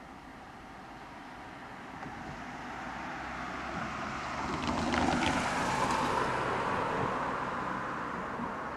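A car driving past close by: its tyre and engine noise swells to a peak about five and a half seconds in and then fades away.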